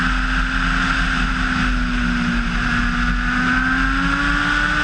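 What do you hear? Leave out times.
Honda CBR600RR's inline-four engine running at a steady cruise, its pitch rising and falling gently with the throttle, under a steady rush of wind.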